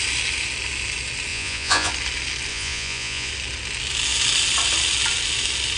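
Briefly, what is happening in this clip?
Sugar syrup ladled onto a tray of hot baked kataifi nests, sizzling as it hits.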